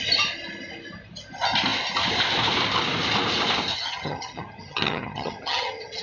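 Caterpillar hydraulic excavator demolishing a concrete building with a grapple attachment. The engine runs steadily under a long rush of concrete rubble and twisted metal scraping and falling, loudest from about one and a half seconds in for a couple of seconds, followed by several sharp knocks of debris.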